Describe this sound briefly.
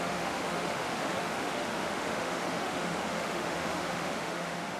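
River water rushing steadily over a shallow, stony riffle, a constant even rush of water.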